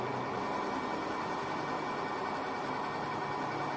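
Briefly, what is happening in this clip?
Manual lathe running while a boring tool cuts the bore of a nylon bearing housing, peeling off a continuous curly chip.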